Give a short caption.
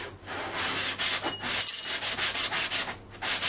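Hand sanding with a sheet of sandpaper on bare wood, rubbing off leftover veneer and veneer glue.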